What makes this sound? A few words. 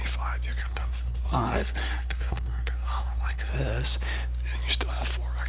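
computer mouse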